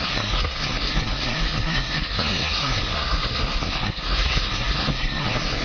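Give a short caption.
Kubota B2420 compact tractor's three-cylinder diesel engine running steadily, with a fast low chugging throb.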